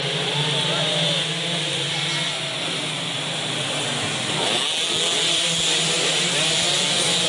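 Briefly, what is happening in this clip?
Several two-stroke underbone racing motorcycles going by at racing speed, their buzzing engines overlapping and rising and falling in pitch as they rev and pass.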